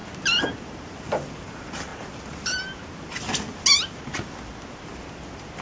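Maine Coon kittens mewing during rough play: about four short, very high-pitched squeaky calls, the loudest and most wavering a little past three and a half seconds in, with a few light taps between them.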